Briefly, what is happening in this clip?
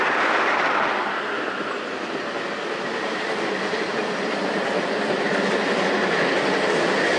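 Narrow-gauge steam train.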